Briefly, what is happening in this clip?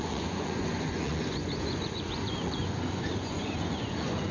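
Road traffic passing close by: trucks and motor scooters on a two-lane road, giving a steady engine and tyre noise.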